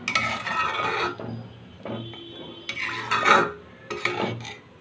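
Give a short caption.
Metal spatula stirring and scraping a thick pigeon-and-coconut curry around a metal kadai, in irregular strokes.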